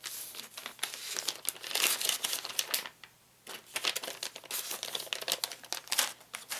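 Clear plastic lure bag crinkling as soft plastic baits are slid back into it and the bag is handled, in irregular bursts with a short lull about halfway through.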